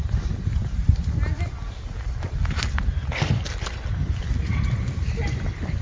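Footsteps walking on stone paving, an irregular run of steps over a low rumble.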